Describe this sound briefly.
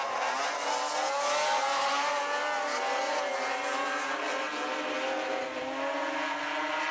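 A pack of racing snowmobiles' two-stroke engines running at full throttle, many engine notes overlapping and rising and falling in pitch together.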